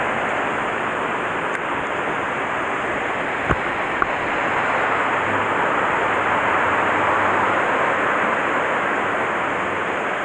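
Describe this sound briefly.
Steady rush of water pouring from a culvert outlet into a concrete channel.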